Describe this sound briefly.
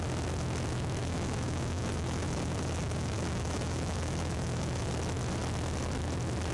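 A 1981 Great Lakes biplane's engine and propeller running steadily in cruise flight, a loud, unchanging low drone. Heavy wind rushes over the exposed microphone in the slipstream.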